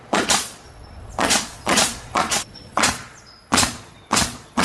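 DeWalt pneumatic nail gun driving about ten nails into wooden fly rafter boards, a sharp crack for each shot at irregular intervals, sometimes two in quick succession. It fires with full air pressure now that the leaking O-ring fitting on its air line has been fixed.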